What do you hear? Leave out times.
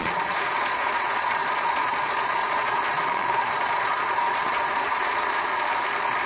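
Kingsbury 23 tapping unit running through its cycle: a steady machine whine with several held tones.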